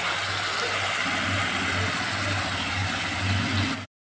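Onion and spice masala sizzling in hot oil in a kadai, a steady hiss. Under it runs a low hum that swells and fades from about a second in.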